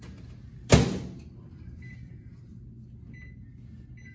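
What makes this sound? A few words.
microwave oven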